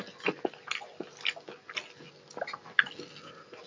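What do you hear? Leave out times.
Close-miked eating with the hands: fingers squishing and mixing rice on a steel plate, with wet chewing and lip smacks, an irregular run of small clicks.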